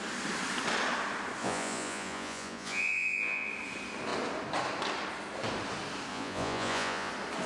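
Ice hockey rink noise, with scattered knocks of sticks, puck and boards over a steady hiss of skating. About two and a half seconds in comes one short blast of a referee's whistle stopping play.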